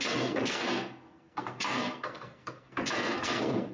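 A wooden siding panel being slid and dragged across a wooden frame: three long scrapes, each starting suddenly and lasting up to about a second, with a few short knocks of wood on wood, over a steady low hum.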